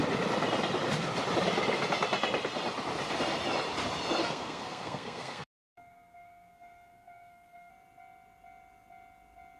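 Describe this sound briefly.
A JR Freight EF210 electric locomotive and a long train of container wagons passing close by at speed.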